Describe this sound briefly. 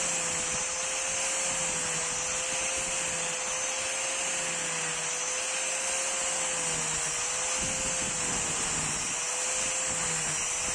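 Angle grinder fitted with a chain carving disc running and shaving wood, a steady motor whine whose pitch wavers slightly as the cutter bites.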